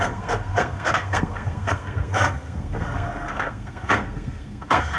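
All-in-one printer printing a page: a run of quick mechanical clicks as the print head shuttles, a steadier whir about three seconds in, and a few sharper clacks near the end as the paper feeds out.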